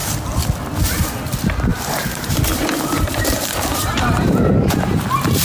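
Footsteps and scuffing on dry ground strewn with pine needles: a run of irregular crunches and clicks, with a louder muffled rumble about four and a half seconds in.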